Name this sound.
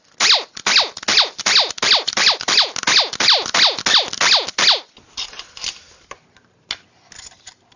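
impact wrench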